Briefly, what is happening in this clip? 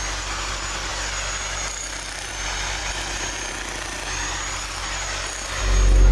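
A corded electric demolition hammer chipping old concrete out around a manhole frame, with a steady high motor whine.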